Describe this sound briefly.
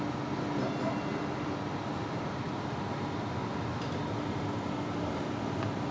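Inside a DART Kinki Sharyo light rail car while the train is running: a steady rumble of wheels and running gear with a constant low hum and a few short clicks.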